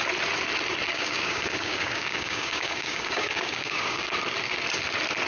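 Bicycle tyres rolling over a dirt-and-gravel trail: a steady crackling crunch with scattered sharp clicks from small stones.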